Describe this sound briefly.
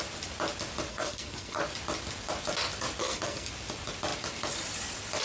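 Fingers tapping and fretting on the neck of an electric bass guitar that has no strings, giving a stream of dry, irregular clicks and taps instead of notes.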